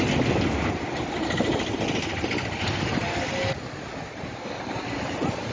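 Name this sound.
floodwater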